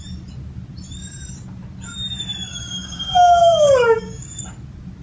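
Borzoi howling: two short high cries, then one long howl about one and a half seconds in that drops in pitch near its end.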